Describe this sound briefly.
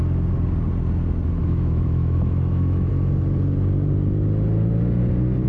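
BMW R nineT's air/oil-cooled boxer twin engine running under a riding rider.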